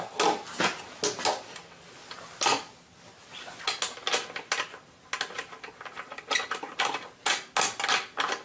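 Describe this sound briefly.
Irregular clicks, knocks and clatter of parts being handled as the fence of a Bosch RA1181 router table is assembled: the fence knobs and a clear plastic bit guard being fitted onto the metal fence.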